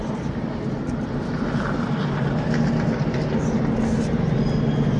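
NASCAR stock cars' V8 engines running at speed, a loud steady drone that slowly grows louder.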